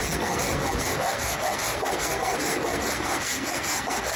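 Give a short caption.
Folding pruning saw cutting through a branch by hand, in steady, rhythmic back-and-forth strokes.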